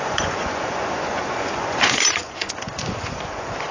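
A sheet of paper being handled and moved aside: a single click, then about halfway through a brief burst of sharp crackling clicks, over a steady background hiss.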